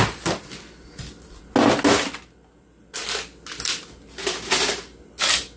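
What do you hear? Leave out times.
A plastic basket set into a kitchen drawer and filled with plastic-wrapped packs and handfuls of drinking straws: irregular clatters, rustles and crinkles.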